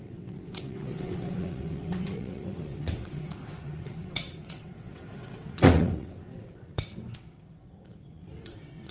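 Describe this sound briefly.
Metal hand tools and engine parts clinking and knocking as they are handled, in scattered single strikes.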